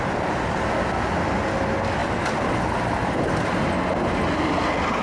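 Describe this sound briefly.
Steady city street traffic noise, cars driving past, over a continuous low engine drone.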